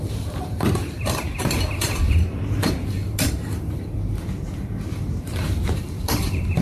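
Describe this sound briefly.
Garden hand tool working along a lawn edge.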